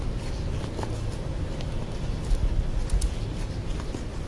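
Metal crochet hook working yarn into double crochet stitches: soft rustling of the yarn with scattered light scratchy ticks, over a steady low rumble.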